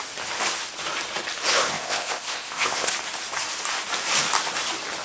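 Army Gore-Tex shell jacket fabric rustling in a series of short swishes as the hood is pulled up and the collar closed over the face.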